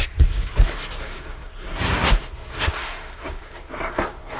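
Handling noise from the recording phone being picked up and set back in place: several sharp knocks in the first second and another about two seconds in, with rustling and scraping between.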